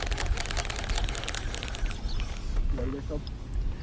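Wind rumbling on the microphone, with fine rapid ticking from a baitcasting reel being wound in during the first couple of seconds. A faint voice comes in briefly about three seconds in.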